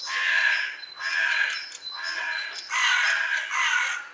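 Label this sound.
crow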